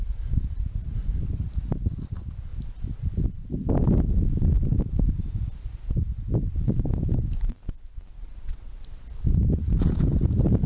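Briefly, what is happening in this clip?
Wind buffeting a camera microphone: a loud, low, gusty rumble that rises and falls unevenly.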